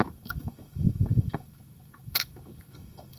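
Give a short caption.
Close handling noise of hands working fishing line over a wooden plank.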